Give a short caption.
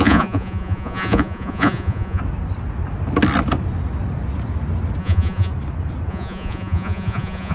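Metal clinks and clicks from a wrench working under the deck of a tipped-over walk-behind lawn mower.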